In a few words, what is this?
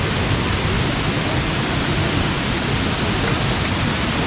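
river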